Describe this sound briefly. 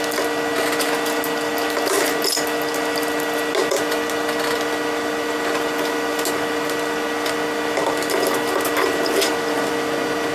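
Scattered light clicks and taps of wiring being handled: harness leads and connectors fitted onto a pair of horn terminals and laid against a battery, in small clusters over a faint steady hum.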